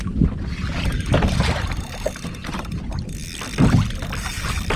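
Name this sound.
wind noise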